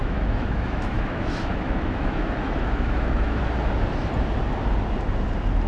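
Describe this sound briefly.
Steady town-street ambience of road traffic noise from the road alongside the pavement, with no distinct events.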